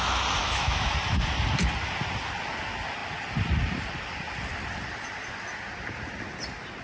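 A car horn gives two short toots close together near the end, over a faint hiss; a few dull low thumps come earlier.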